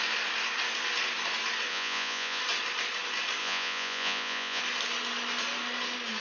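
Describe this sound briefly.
Electric mixer grinder with a small steel jar running at full speed: a loud, steady whir with a steady hum.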